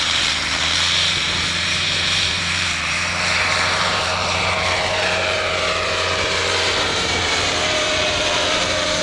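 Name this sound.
paramotor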